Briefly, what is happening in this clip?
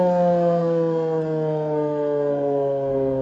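Electric motor siren, which the uploader takes for an Elektror L141, sounding the German fire alarm signal.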